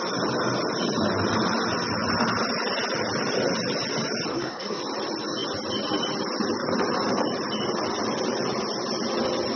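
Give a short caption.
OO gauge Hornby model trains running on the layout track: a steady whir of small electric motors with the rumble of wheels on the rails.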